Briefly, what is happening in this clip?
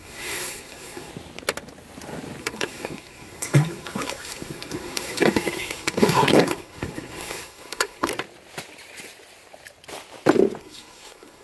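Close handling noises from an angler moving at the rod rack: clothing rustle and a string of irregular clicks and knocks.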